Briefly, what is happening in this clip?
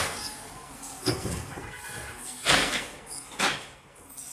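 City garbage truck working, with five short, sharp hisses of noise at irregular intervals over a low background rumble.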